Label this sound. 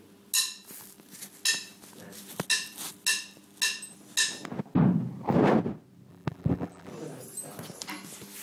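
taps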